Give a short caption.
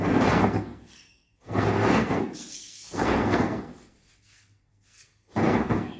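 Kitchen cupboard doors and drawers being opened and shut in a search for butter.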